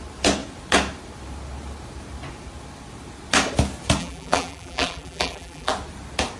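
A run of sharp clicks: three about half a second apart, a pause of over two seconds, then a steady run of about two clicks a second.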